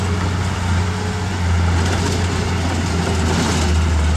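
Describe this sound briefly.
Heavy diesel engine of earthmoving machinery running steadily with a deep, constant hum that swells and eases now and then, with occasional short clatters.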